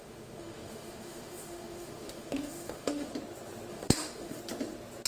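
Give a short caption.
Metal spoon clinking and scraping against a metal wok while pork is stirred.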